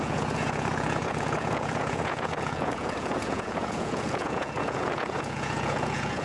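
Motorcycle engine running at road speed under steady wind noise on the microphone. The engine note eases off about two and a half seconds in and picks up again near the end.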